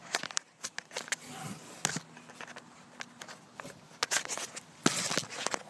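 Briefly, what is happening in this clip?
Camera handling noise as it is set down and adjusted: scattered clicks, knocks and rustles.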